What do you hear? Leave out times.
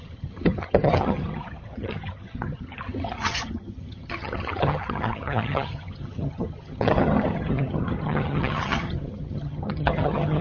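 Paddle strokes in an open canoe.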